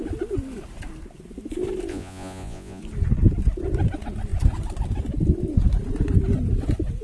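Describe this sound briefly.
Racing pigeons cooing again and again, low-pitched calls that rise and fall, over a steady low rumble.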